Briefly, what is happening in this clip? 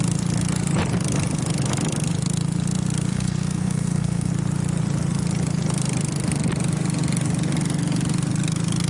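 Cyclekart's small single-cylinder engine heard onboard, running hard at steady revs.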